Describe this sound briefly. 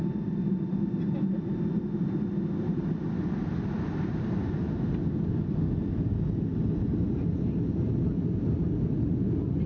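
Steady cabin noise of a Boeing 757-200 taxiing, heard from a window seat over the wing, with the engines at low taxi thrust.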